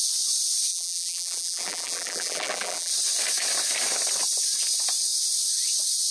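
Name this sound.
hiss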